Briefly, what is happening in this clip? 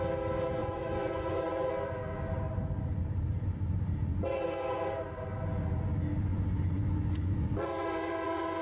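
Diesel freight locomotives passing close by, with loud, steady engine and wheel-on-rail noise.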